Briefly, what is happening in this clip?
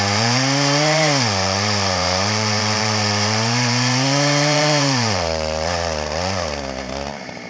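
Two-stroke chainsaw running at a low, steady speed.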